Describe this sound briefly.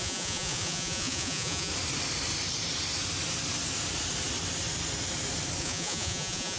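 Automotive paint spray gun spraying paint onto a car body panel.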